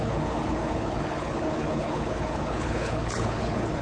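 Electric pet drying cage's fans blowing steadily, with the heater off and only the fans drawing power, about 100 W. A brief click a little over three seconds in.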